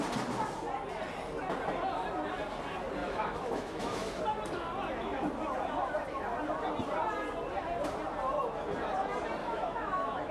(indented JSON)
{
  "title": "三重果菜市場, New Taipei City, Taiwan - wholesale market",
  "date": "2012-03-08 06:05:00",
  "description": "Fruits and vegetables wholesale market\nSony Hi-MD MZ-RH1 +Sony ECM-MS907",
  "latitude": "25.07",
  "longitude": "121.49",
  "altitude": "6",
  "timezone": "Asia/Taipei"
}